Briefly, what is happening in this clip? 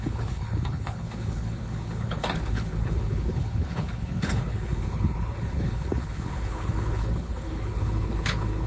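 JCB 3DX backhoe loader's diesel engine running steadily under hydraulic load as the backhoe arm digs.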